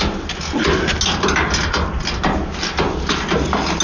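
Irregular metallic clicks and clunks from a homemade splined driveshaft joint being turned by hand, with play in the splines.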